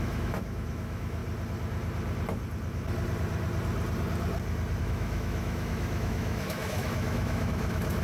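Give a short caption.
Fishing boat's engine running steadily with an even low throb.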